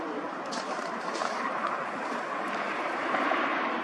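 Street traffic noise, with a vehicle passing close that swells toward the end and falls away.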